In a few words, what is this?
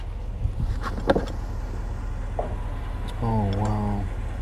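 plastic bag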